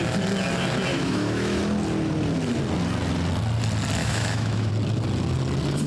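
V8 engines of demolition derby cars running and revving up and down, several at once.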